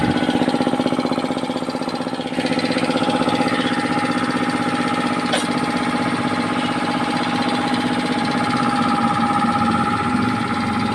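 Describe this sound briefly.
Power Craft 3 hp air compressor with a twin-cylinder pump running, a steady mechanical drone with a constant hum.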